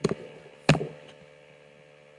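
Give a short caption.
Sharp clicks of a computer keyboard and mouse.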